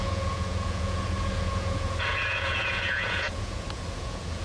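Norfolk Southern autorack freight train rolling past, a steady low rumble, with a short burst of radio chatter a little over two seconds in.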